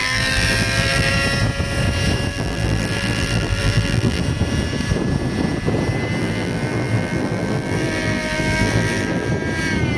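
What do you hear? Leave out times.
Nitro-engined radio-control helicopter in flight: a steady high engine and rotor whine.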